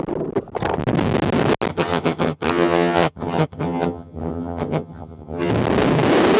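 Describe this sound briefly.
A scuba diver breathing through a regulator underwater: loud rushes of exhaled bubbles that come and go several times, with quieter stretches between.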